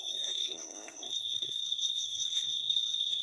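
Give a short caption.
Night insects chirring.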